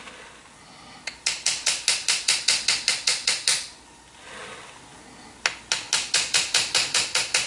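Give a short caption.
Engraver's hammer tapping a hand chisel as it cuts scrollwork into metal.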